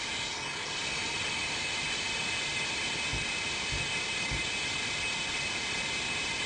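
Hilti diamond core drill on a rig stand running with its large core bit cutting into a masonry wall: a loud, steady, high-pitched hiss. Three faint low thumps about half a second apart come near the middle.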